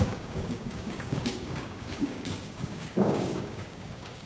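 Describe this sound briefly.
A horse walking and turning on the forehand on soft arena footing: scattered soft hoof falls and tack clicks over a steady hiss.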